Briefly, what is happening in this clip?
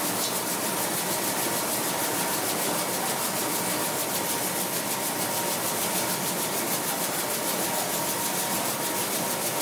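Industrial nut roasting machine running: a steady, even machine noise with a constant high tone through it.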